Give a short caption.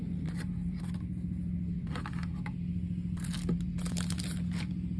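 Close handling sounds of a plastic pocket Wi-Fi router: crinkling plastic wrap, clicks and scrapes as the device is unwrapped, turned over and opened, and a SIM card is handled.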